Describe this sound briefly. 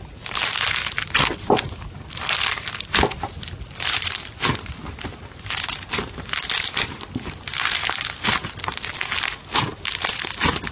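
Hands squeezing and kneading crunchy slime packed with small foam beads, the beads crackling and popping in irregular bursts.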